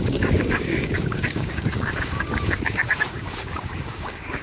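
Flock of mallard ducks quacking, with a cluster of short calls about two to three seconds in.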